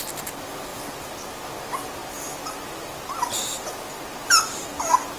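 English bulldog puppies giving short, high whimpering squeaks, a few scattered ones, with the loudest pair near the end.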